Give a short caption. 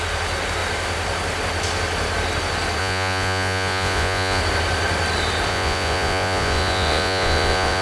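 Norfolk Southern diesel locomotives approaching and rolling onto a wooden trestle, the engines' low drone growing steadily louder.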